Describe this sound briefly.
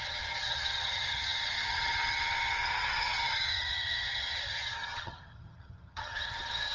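Handheld electric wheel sander running steadily, a motor whine that wavers slightly in pitch as its wheel scrubs the burnt char off a cedar board to expose the grain.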